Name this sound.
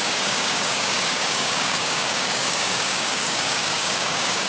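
rain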